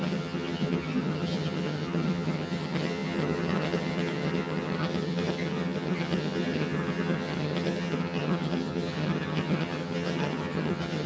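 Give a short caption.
Long freight train of container wagons, hauled by an ÖBB Taurus electric locomotive, rolling past close by.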